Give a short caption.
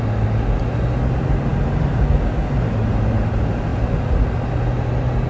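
Car on the move: a steady road-noise rush with a low engine hum whose pitch steps up and down several times as the speed changes.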